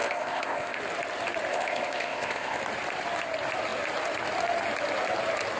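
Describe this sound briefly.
Football crowd singing a chant and clapping along.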